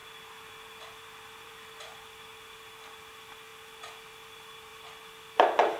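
A faint steady hum with light ticks about once a second; near the end, two sharp knocks in quick succession and a softer one as the glass oil bottle is set down.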